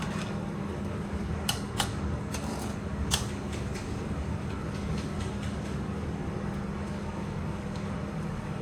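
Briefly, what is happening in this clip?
Steady low roar of a commercial kitchen's gas range and extraction.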